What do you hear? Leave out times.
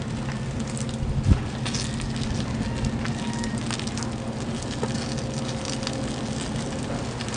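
Wood and cardboard food-and-drink boxes burning in a metal fire pit: the fire crackles.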